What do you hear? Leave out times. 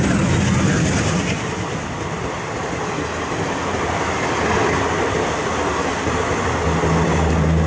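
A passenger train runs past with a steady rumble.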